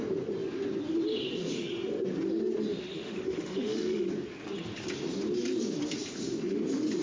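Buchón gaditano pouter pigeons cooing, deep rolling coos from several birds overlapping one another without a break.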